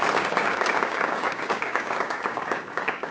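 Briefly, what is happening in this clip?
Applause from an audience, many hands clapping densely together.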